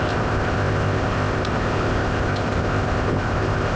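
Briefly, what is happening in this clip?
Scattered sharp knocks of hailstones, about an inch across, and rain striking a stopped vehicle's roof and windshield, heard from inside the cabin over a steady low rumble and a faint steady hum.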